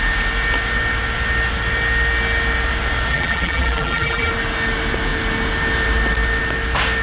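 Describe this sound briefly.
Non-stop buzzing held at one steady pitch over the low running rumble of the garage's air compressor.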